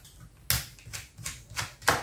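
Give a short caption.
Scattered light clicks and taps, irregularly spaced, from a precision screwdriver and hands working on a laptop's plastic and metal bottom case while its screws are removed.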